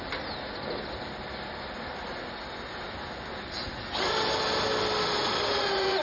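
Cordless drill driving a hex-head screw into a galvanized steel stud. The motor runs steadily, gets louder about three and a half seconds in, then stops abruptly near the end.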